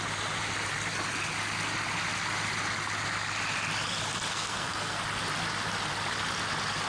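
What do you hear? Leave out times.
Steady rush of water flowing through a bamboo-screen fish trap, unchanging throughout, with a faint low hum under it.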